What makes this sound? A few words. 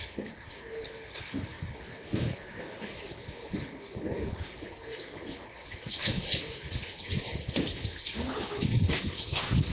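hose water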